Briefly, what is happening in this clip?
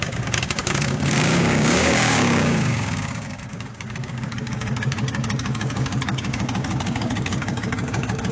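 Honda VTX 1300's V-twin idling through Vance & Hines Big Shots aftermarket exhaust pipes, with an even pulsing beat.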